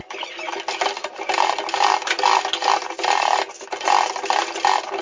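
Domestic sewing machine stitching through fabric, a faint running whir with a light rhythmic clatter of about three pulses a second.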